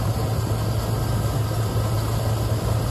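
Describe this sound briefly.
New Holland CR combine harvester running steadily under load as it picks up and threshes windrowed barley: a loud, even engine drone with a strong low hum and the rushing noise of the threshing machinery.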